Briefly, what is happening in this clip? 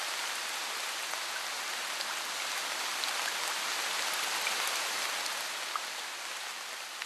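Steady hiss of water like rain.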